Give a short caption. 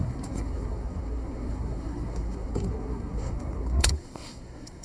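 A boat motor runs with a steady low hum.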